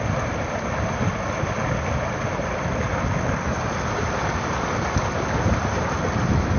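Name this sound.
rushing water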